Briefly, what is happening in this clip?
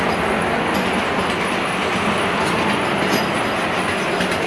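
Sound of a train running on rails, a steady, even noise, played over loudspeakers as the soundtrack of a projected film.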